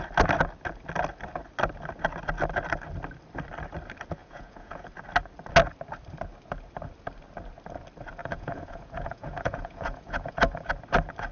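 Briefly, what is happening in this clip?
A boat's engine and propeller heard underwater as a steady hum that swells and fades. Many irregular sharp clicks and knocks are heard over it.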